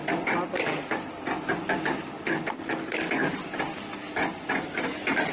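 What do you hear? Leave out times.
Half-bag mini tilting-drum concrete mixer running on its 2 HP single-phase electric motor, the drum turning with a steady hum and a constant, irregular clatter of knocks and clicks.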